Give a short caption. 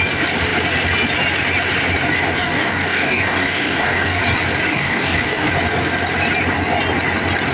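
Tractor-driven wheat thresher running steadily under load as wheat stalks are fed in: a constant loud mechanical din of the engine and the spinning threshing drum.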